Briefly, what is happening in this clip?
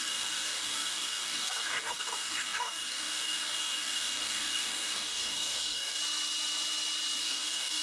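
Metal lathe running under power while it takes a facing cut across a spinning aluminum workpiece. The spindle and drive give a steady high whine over a hiss of cutting noise.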